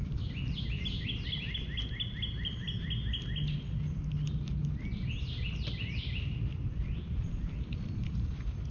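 A songbird sings two phrases, each a quick run of repeated down-slurred notes at about four a second, over a steady low background rumble.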